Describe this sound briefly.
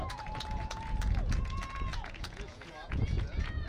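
Voices at a football game shouting long, drawn-out calls, several overlapping, with many sharp claps or knocks throughout.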